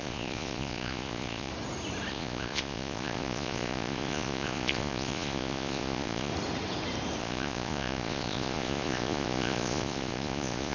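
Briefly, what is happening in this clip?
Outdoor garden ambience: a steady background hiss with scattered small bird chirps and a couple of sharp clicks.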